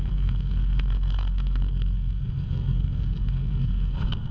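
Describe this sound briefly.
Microlight aircraft's engine and propeller droning steadily, heard from inside the cockpit with the rush of air, during a descent toward the runway.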